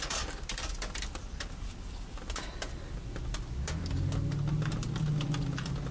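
Irregular light clicks and crackles from a paint-covered canvas and the aluminium foil beneath it being handled and tilted with gloved hands. About three and a half seconds in, a low steady hum joins them.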